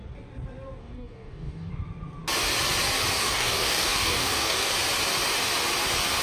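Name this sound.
hair dryer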